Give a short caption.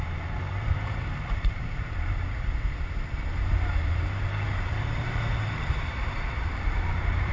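Wind noise on the microphone of a camera on a moving bicycle, a low rumble that grows steadily louder, with car engines and tyres in the surrounding traffic faintly audible.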